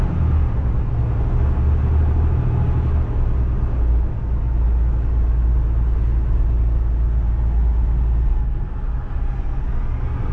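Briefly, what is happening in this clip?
Front-loader garbage truck engine running.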